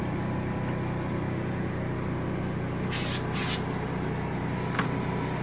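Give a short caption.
A steady low machine hum with a few even pitched tones, running unchanged throughout.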